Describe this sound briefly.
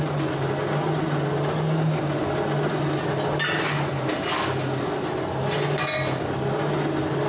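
Forge blower running steadily, blowing air through the fire while the iron heats to welding heat.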